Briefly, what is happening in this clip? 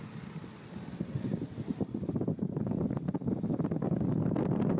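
Wind rush from a moving car buffets the microphone.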